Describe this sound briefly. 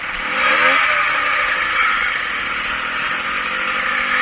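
Off-road motorcycle engine revving up and down in the distance while it climbs a steep dirt trail, the pitch rising and falling repeatedly, over a steady hiss.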